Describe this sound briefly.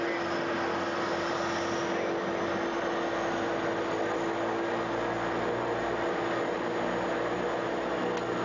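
Twin Otter's Pratt & Whitney Canada PT6A turboprop engines and propellers heard from inside the cabin, running at taxi power as a steady drone.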